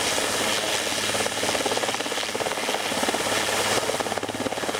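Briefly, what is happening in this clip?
Super Puma twin-turbine military helicopter running with rotors turning: a steady turbine whine over the dense rotor noise.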